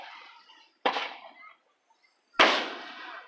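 Aerial firework shells bursting: four sharp bangs a little over a second apart, each trailing off quickly.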